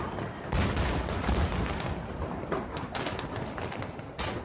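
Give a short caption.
A fireworks display in full barrage: a dense, continuous run of shell bursts and crackling.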